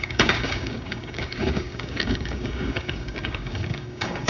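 Scissors snipping and clicking at the ties holding a toy in its cardboard box, with light scattered ticks and rustles. A sharp snap about four and a half seconds in, the loudest sound, is a tie being cut through.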